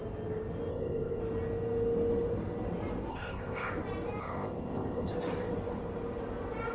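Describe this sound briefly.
Light rail tram heard from the driver's cab.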